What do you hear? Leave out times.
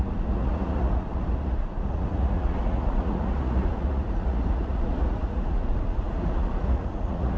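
Steady road noise of a moving car: tyres on the road surface and a low engine hum.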